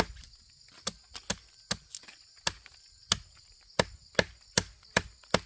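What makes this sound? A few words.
chopping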